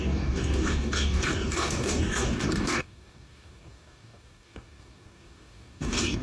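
A quadruped robot dog's feet tapping on paving stones as it walks: a rapid, irregular run of clicks for about three seconds. The sound then drops to near silence for about three seconds, and a burst of noise comes back near the end.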